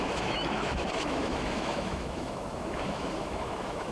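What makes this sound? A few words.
elephants splashing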